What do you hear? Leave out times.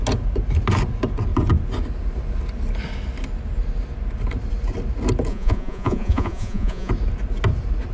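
Irregular metallic clicks and taps of a 1964 Studebaker Avanti's trunk latch and release cable clip being worked into place by hand, over a steady low hum.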